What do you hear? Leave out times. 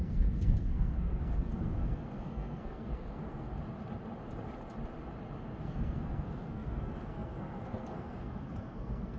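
Car driving, with a steady rumble of tyre and wind noise heard from inside the car.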